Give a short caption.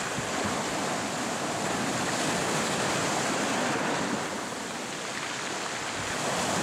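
Sea surf: small waves breaking and washing over rocks at the shoreline.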